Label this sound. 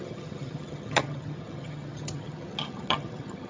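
mechanical hum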